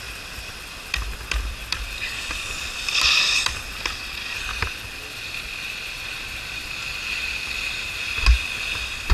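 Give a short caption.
Skis sliding and scraping over hard-packed groomed snow, with wind buffeting the camera microphone and a few sharp knocks.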